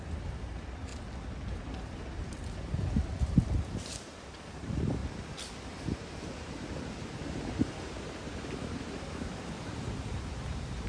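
Outdoor city street sound: a steady low rumble of road traffic with wind buffeting the microphone. A few louder thumps and swells come about three to six seconds in.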